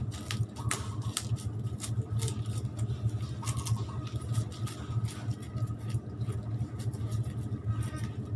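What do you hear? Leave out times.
Kitchen knife scraping scales off whole fish on a woven bamboo tray: irregular rasping scrapes and clicks, over a steady low hum.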